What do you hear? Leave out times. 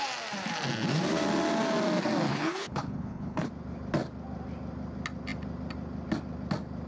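Cordless drill boring through a cloth-covered plywood shield.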